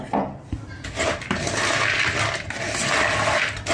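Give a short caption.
Roasted salted peanuts and roasted gram powder being stirred with a spoon in a plastic bowl.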